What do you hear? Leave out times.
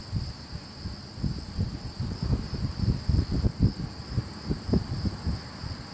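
A train running on the rails, its rushing wheel noise slowly fading as it draws away, with crickets chirping steadily.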